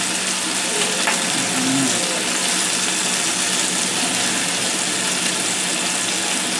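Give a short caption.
Flour-coated beef pot roast sizzling steadily in hot olive oil as it browns in the pot.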